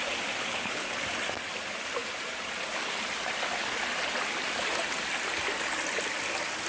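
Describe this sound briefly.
Mountain valley stream rushing steadily over rocks.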